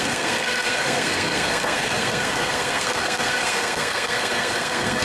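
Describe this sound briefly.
Loaded coal hopper wagons rolling past: a steady hiss of steel wheels on rail, with several held squealing tones and scattered light ticks.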